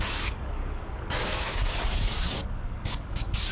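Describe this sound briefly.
Airless paint spray gun hissing in short bursts as the trigger is pulled and released.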